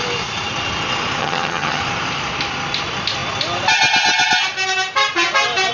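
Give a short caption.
Dense street traffic and crowd noise around buses and motorbikes.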